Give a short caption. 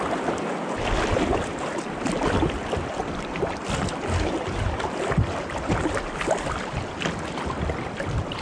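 Rushing water of a shallow river riffle around a kayak's hull, with scattered splashes and small knocks.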